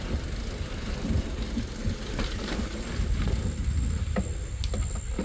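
Bicycle rolling along a road: a low rumble with faint rattles, and a sharp click about five seconds in.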